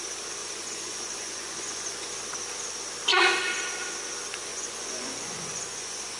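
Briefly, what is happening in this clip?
Steady high chirring of night insects such as crickets.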